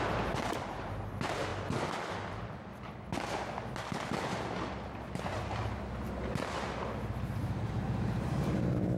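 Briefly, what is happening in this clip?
York 17 replica steam locomotive running at low speed.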